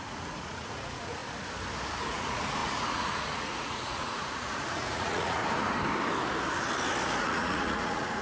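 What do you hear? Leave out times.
Public warning siren going off in a false alarm set off by a technical fault.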